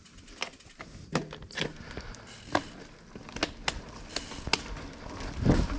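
Mountain bike on a forest trail: scattered, irregular sharp clicks and crackles from the bike and tyres over the ground, with a low rumble swelling about five and a half seconds in.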